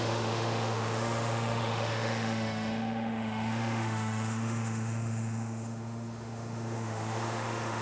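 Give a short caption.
Briggs & Stratton engine of a 2013 MTD Yard Machines 21-inch push mower running steadily after a full service, its pitch holding level throughout.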